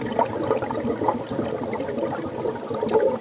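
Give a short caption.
Underwater sound of a scuba diver breathing through a regulator: a short hissing inhale with a faint whistle.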